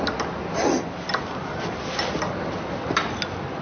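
A spoon clinking a few times in a ceramic bowl, with a couple of short breathy sniffs in between, over a steady background hiss.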